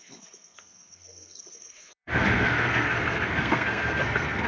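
Insects trilling steadily in the bush in a high, even tone, with faint voices. About two seconds in, an abrupt cut to a much louder, steady dense noise.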